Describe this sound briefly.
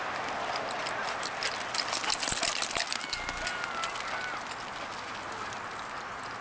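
Open-air park ambience with short, high, wavering calls here and there.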